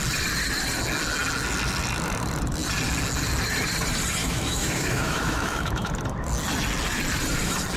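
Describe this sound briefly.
Spinning fishing reel being cranked, its gears whirring steadily as line is wound in.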